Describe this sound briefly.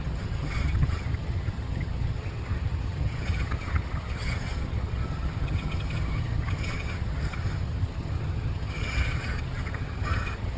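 Water and hull noise from a kayak on a river: a steady low rumble with short scratchy bursts now and then and a few sharp knocks.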